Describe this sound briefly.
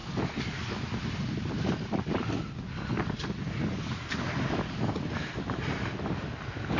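Wind buffeting a body-worn action camera's microphone in an uneven, gusting rumble, with sea surf washing below.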